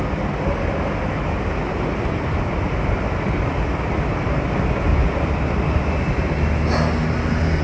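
Steady rumbling background noise, with a low hum growing stronger about five seconds in.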